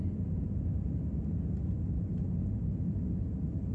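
Steady low rumble of an Airbus A319's engines and rushing airflow, heard inside the passenger cabin in flight.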